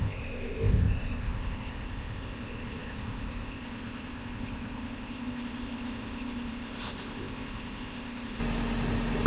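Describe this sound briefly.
Diesel engine of an Isuzu FTR hook-lift truck running steadily with a constant hum while its Palfinger hook lift's hydraulics drag a steel roll-off dumpster off a flatbed trailer.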